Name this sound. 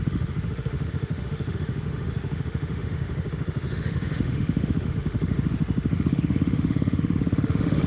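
motorcycle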